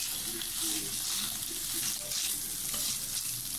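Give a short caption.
Boiled, shredded chicken sizzling as it fries in hot oil in a frying pan, stirred and scraped with a wooden spatula in repeated strokes.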